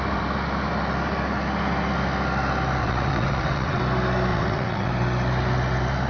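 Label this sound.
tractor engine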